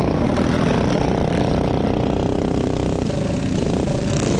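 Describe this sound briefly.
Several mini bike engines racing on a dirt track, a steady loud buzz whose pitch rises and falls as the riders accelerate and ease off.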